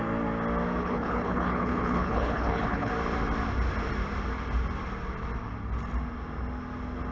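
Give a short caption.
ATV engine running while riding.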